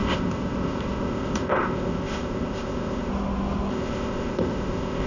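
A cloth being handled and tucked around a polycarbonate chocolate mold on a silicone mat: faint handling noise with one sharp click about one and a half seconds in and a smaller one near the end, over a steady low hum.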